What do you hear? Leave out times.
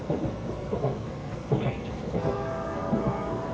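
Running noise heard inside a moving limited express train: a steady low rumble of wheels on rail with frequent irregular clicks and knocks from the track.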